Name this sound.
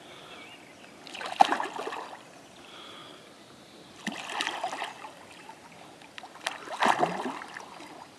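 fish splashing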